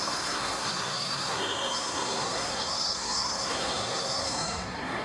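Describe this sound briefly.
R68 subway train pulling into the station and slowing to a stop: a steady rumble of steel wheels on rail.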